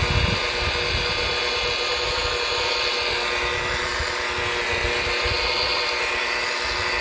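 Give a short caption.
DeWalt DWP849X variable-speed rotary polisher running steadily with a constant motor whine as its wool compounding pad works heavy-cut compound into oxidized fiberglass gelcoat.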